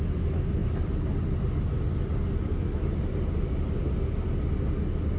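1928 Ford Trimotor's radial engines running steadily with a deep, even rumble, heard from inside the cabin as the plane taxis.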